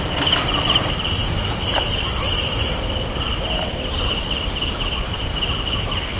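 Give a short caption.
Steady chorus of insects trilling in fast pulses, a high trill with a higher one above it, with a few short sharp clicks now and then.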